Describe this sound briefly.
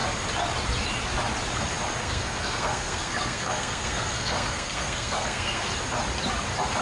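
Outdoor forest-edge ambience: a steady high-pitched drone with scattered short animal calls and footsteps on a dirt path.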